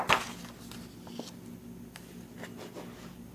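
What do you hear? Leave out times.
Pages of a coloring book being turned by hand.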